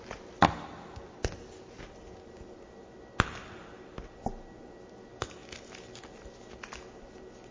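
Blocks of blue-dyed gym chalk snapping and crunching as they are broken apart by hand over crumbled chalk and cloud soap: a handful of sharp cracks about a second apart, with soft crumbling between.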